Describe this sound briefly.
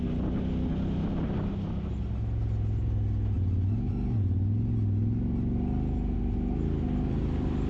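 Side-by-side UTV engine running under changing throttle, its pitch rising and falling.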